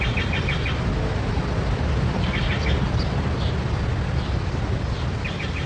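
Small songbirds chirping in quick trilled phrases, three short bouts, over a steady low background rumble.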